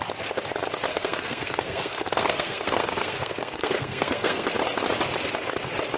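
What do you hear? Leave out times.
Many firecrackers packed inside a burning Ravana effigy going off in a dense, rapid, continuous crackle of pops.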